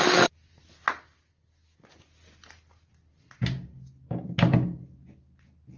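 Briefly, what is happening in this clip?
Scattered clinks, scrapes and knocks of metalworking tools being handled.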